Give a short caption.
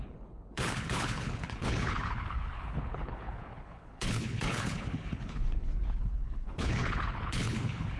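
Gunfight on a film soundtrack: a long, irregular run of loud gunshots, some single and some in quick bursts of two or three, each with a short echoing tail, over a low rumble.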